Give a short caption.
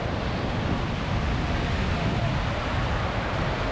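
Small waves breaking and washing up a shallow sandy beach in a steady, continuous wash of surf.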